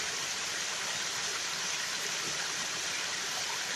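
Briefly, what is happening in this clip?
A small stream spilling down over mossy rocks in little waterfalls: a steady, even rush and splash of running water.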